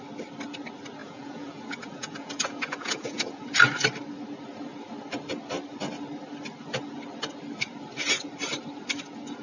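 Small clicks, scrapes and rubbing as hands handle a portable CD player's metal chassis and a small screwdriver. One sharp knock about four seconds in, as the chassis is set down on the wooden table.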